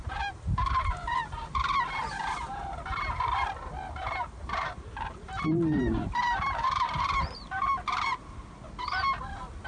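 A flock of common cranes calling in flight, many trumpeting calls overlapping without a break. About five seconds in there is one lower, louder sound.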